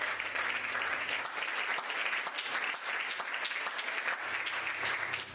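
Congregation applauding, a dense steady patter of many hands clapping that dies away near the end.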